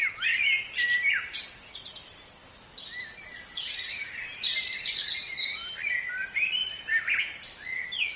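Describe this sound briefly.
Small birds chirping and singing in bursts of quick, overlapping calls, with short lulls between the bursts.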